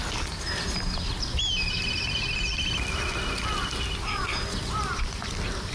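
Wild birds singing, with several rattling trills. One starts with a short rising note about one and a half seconds in and runs on for over a second, and a few short down-slurred chirps come around four seconds in. Faint outdoor background lies under them.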